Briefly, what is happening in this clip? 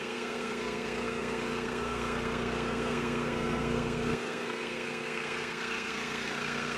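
A small engine running steadily with a constant hum.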